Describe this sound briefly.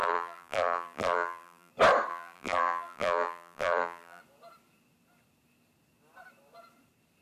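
Australian shepherd/corgi mix dog barking at a cat.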